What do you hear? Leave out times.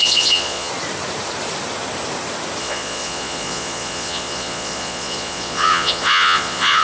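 Outdoor ambience.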